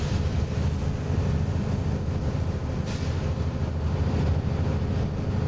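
Volvo B7RLE single-deck bus running, heard from a passenger seat inside: a steady low engine drone with a couple of brief hisses.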